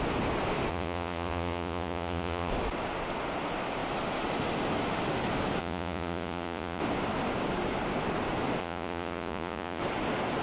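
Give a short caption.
Ocean surf breaking and washing up a sandy beach, a steady rush of waves.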